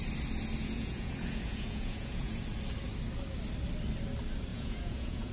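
Car engine idling at a standstill, heard from inside the cabin, with street traffic around it: a steady low rumble.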